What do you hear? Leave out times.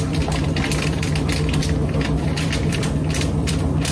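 Frequent light clicks and knocks from handling a plastic food container of ground-meat filling on a kitchen counter, over a steady low hum.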